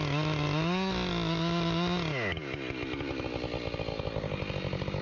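Husqvarna 592 XPG two-stroke chainsaw running at high revs with a wavering, slightly rising pitch, then dropping back to a steady idle about two seconds in.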